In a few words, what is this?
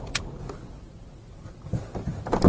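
car door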